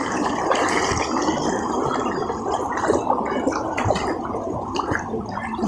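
Water sloshing and swirling around the legs of several people wading through floodwater, a steady churning splash.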